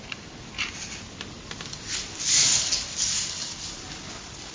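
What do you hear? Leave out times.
Close-up handling sounds of paracord being threaded and knotted through a knife's lanyard hole: the cord rustles and slides with small scattered clicks.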